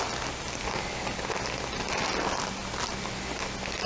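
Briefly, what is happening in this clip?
Clear plastic sleeves of a ring binder full of tissue paper crinkling and rustling as the pages are turned, with irregular small crackles.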